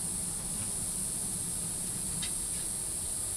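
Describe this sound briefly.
Steady high-pitched outdoor drone, with a few faint clicks.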